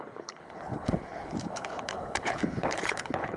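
Handling of a pump-action shotgun between shots: a quick, uneven run of light metallic clicks and knocks as shells are loaded, mixed with footsteps scuffing on gravel.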